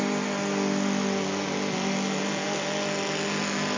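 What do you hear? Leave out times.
Small single-cylinder engine of a walk-behind gas lawn mower running steadily at full throttle while cutting grass, a constant drone with only slight rises and falls in level.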